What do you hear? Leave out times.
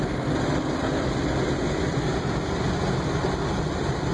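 Honda Accord V6 coupe at speed on the road, heard from inside the cabin: a steady, loud mix of engine, tyre and wind noise with no clear change in pitch.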